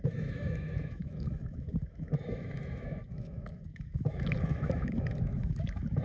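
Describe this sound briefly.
Underwater recording from a snorkeler's camera: a steady low rumble and gurgling of moving water against the camera.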